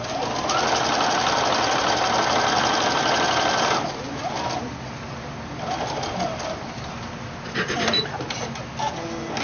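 Sewing machine with a pintuck foot running a straight stitch for about three and a half seconds, sewing a narrow fabric strip around cording to make tiny piping, then stopping.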